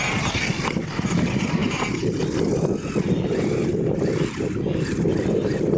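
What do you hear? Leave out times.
Radio-controlled monster truck racing over a dirt course, a steady motor buzz that wavers as the throttle changes.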